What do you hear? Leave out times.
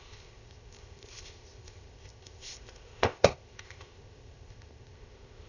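Trading cards and a thin plastic card sleeve being handled: light crinkling and rustling.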